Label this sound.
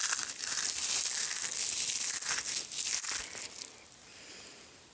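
dry vegetation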